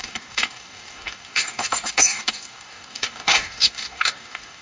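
Stainless steel bowls and a strainer being handled on a kitchen counter: scattered metallic clinks and knocks, busiest in the middle, with a few single knocks near the end.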